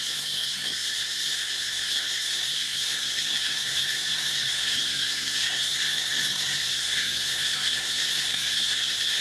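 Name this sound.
insects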